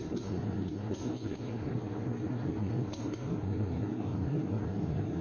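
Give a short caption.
Triple roll mill running with its steel rollers grinding a paste: a steady machine drone with a low hum.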